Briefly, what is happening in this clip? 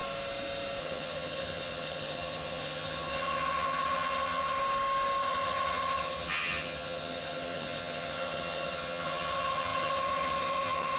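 Automatic CNC wood-turning machine for beads and lamp bases running through repeated work cycles.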